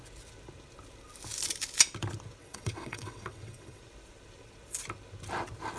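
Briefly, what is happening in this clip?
Home kitchen cooking sounds: sliced bulgogi meat sizzling in a frying pan while it is stirred, with scattered sharp clicks and clatters of utensils and handling.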